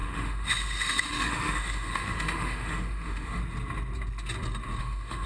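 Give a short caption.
Mitsubishi Colt rally car's engine running hard at speed, heard from inside the cabin along with road and wind noise. Its pitch repeatedly climbs and drops back as it works through the gears.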